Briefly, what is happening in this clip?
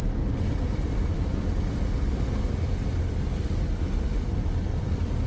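A car driving along the road: a steady, unchanging low rumble of road and engine noise.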